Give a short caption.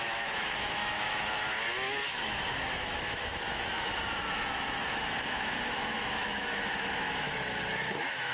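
Ski-Doo Mach Z snowmobile's two-stroke engine, ported by hand, revving up and down again and again under way.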